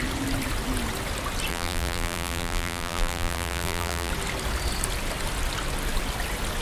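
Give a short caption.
A small stream flowing steadily.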